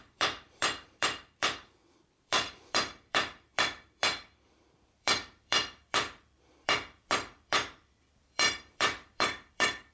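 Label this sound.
hammer on anvil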